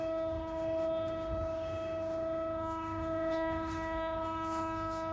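Buried-cable locator receiver sounding a steady, unchanging buzzy tone while it is swept for the signal induced on an underground wire.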